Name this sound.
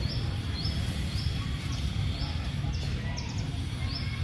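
bird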